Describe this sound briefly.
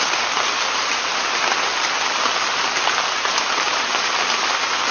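Steady rain: an even, unbroken hiss with faint individual drop ticks scattered through it.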